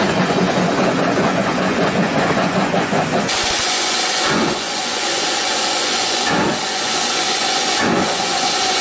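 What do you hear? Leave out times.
Steam locomotive exhaust chuffing.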